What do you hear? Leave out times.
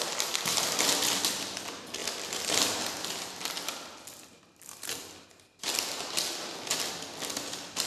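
Plastic chip packets crinkling and rustling as they are handled and torn into, mixed with crunching of puffed corn snacks being chewed.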